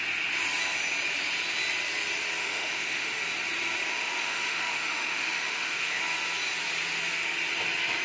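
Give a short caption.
Large circular saw blade of a round-log push table saw cutting lengthwise through a log as the carriage is pushed along, a steady, loud sawing noise that runs without a break.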